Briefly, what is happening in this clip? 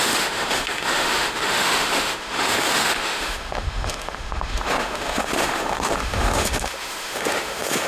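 Nylon tent fabric rustling and crinkling in irregular bursts as it is spread out and handled, with footsteps crunching on gravel and the odd click of an aluminium tent pole.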